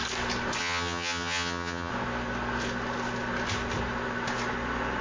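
Stiff naengmyeon noodle strands rustling and crackling as hands pull a bundle apart in a plastic tray. The crackle is thickest in the first two seconds, then single ticks follow, over a steady low hum.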